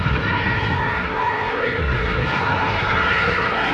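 Junkers Ju 87 Stuka dive siren screaming in a steady held wail that sags slightly in pitch near the end, over the rumble of the diving aircraft.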